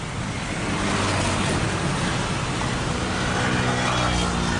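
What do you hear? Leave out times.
Road traffic at a railway level crossing: car and motorcycle engines running.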